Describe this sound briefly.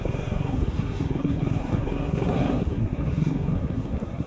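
Sanya X50 110cc motorcycle engine running steadily under way on a dirt track.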